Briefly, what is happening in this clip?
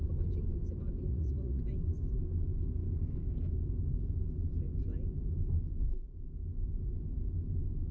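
Steady low rumble of a car's engine and tyres heard from inside the cabin while driving on the open road, dipping briefly in loudness a few times.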